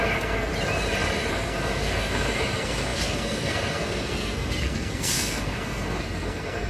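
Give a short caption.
Wild drongo calling: scattered short, sharp whistled notes and chirps. They sit over a steady rumbling background noise.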